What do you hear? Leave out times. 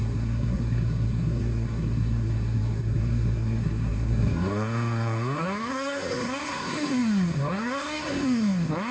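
2024 Kawasaki Ninja ZX-6R's 636 cc inline-four running steadily at idle through a Yoshimura AT2 slip-on exhaust.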